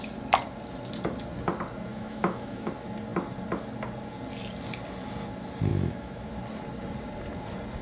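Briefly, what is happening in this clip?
Bath bomb fizzing in a basin of water, a faint steady hiss.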